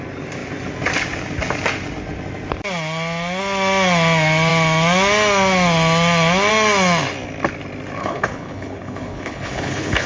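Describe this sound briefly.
Chainsaw cutting in tree work.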